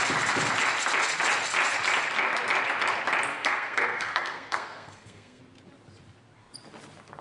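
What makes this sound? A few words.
applause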